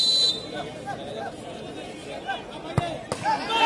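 A referee's whistle gives one short blast to signal the penalty kick, over a crowd chattering. About three seconds in comes a sharp thud of the ball being kicked, and near the end the crowd starts shouting.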